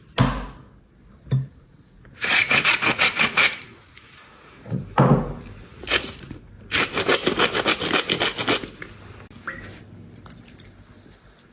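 Hand-twisted salt and pepper grinder grinding seasoning, in two bursts of rapid rasping clicks. A couple of single thuds come between them.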